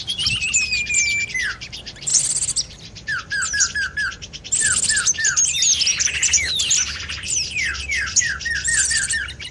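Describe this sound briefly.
Many small songbirds chirping and twittering at once in a dense, busy chorus: high rapid twitters with repeated runs of quick down-slurred notes. It is a noisy-bird lure recording, played to draw wild birds in.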